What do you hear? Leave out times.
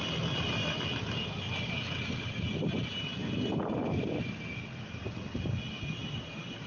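Vehicle horns held down in a continuous celebratory honking chorus over the engine rumble of a passing convoy of ATVs, motorbikes and cars.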